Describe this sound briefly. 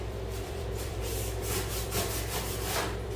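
Rigid foam insulation board being handled, rubbed and scraped as it is worked into a stud wall cavity: many short scratchy scuffs and taps, some in quick runs, over a steady low hum.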